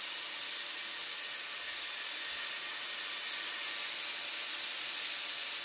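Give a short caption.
Small angle grinder running with its disc cutting into metal, a steady high whine over a grinding hiss whose pitch shifts a little as the disc bites. It is cutting new grooves into screw heads that had been stripped.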